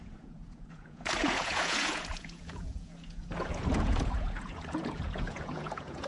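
Water splashing and sloshing around a small boat, with a loud rush of noise about a second in and scattered clicks of handling after it.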